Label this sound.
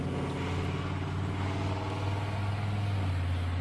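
vehicle engine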